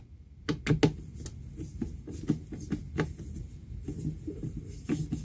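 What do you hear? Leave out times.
Irregular small clicks, taps and light clatter of screws being worked out of the plastic housing of a Saniflo Sanicompact macerator toilet, with a few sharper knocks.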